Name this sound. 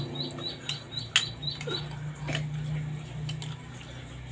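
bird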